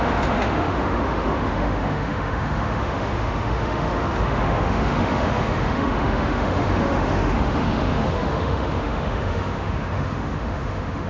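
Steady road traffic noise from a city street, rising slightly about two-thirds through.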